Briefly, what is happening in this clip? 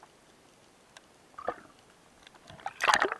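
Underwater clicks and knocks from a spearfisher's gear as the speargun line and shaft are handled to haul in a speared fish, scattered through a faint underwater hiss.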